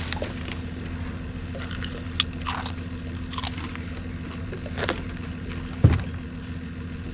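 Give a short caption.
Small crunches, clicks and rustles, typical of someone eating a crunchy snack, over a steady low hum. One dull thump.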